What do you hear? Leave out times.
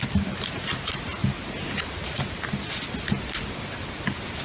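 Sheet of origami paper being folded and creased by hand: faint, irregular crinkles, clicks and taps, a few of them sharper, with soft rubbing as fingers press the folds against the tabletop.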